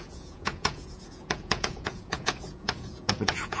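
Chalk writing on a blackboard: an irregular run of sharp taps as the strokes are made. A man's voice starts a word near the end.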